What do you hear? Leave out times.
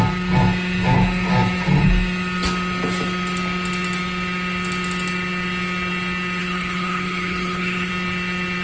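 Steady electrical mains hum.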